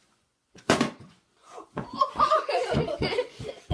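A plastic drink bottle lands on a wooden floor with a sharp thud about a second in. Then children laugh loudly for about two seconds.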